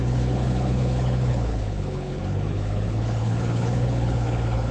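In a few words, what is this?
scraper engine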